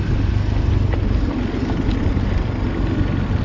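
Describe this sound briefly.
Wind buffeting a GoPro's microphone while cycling, a steady low rumble with a few faint clicks and rattles.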